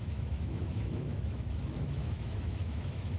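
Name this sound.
car engine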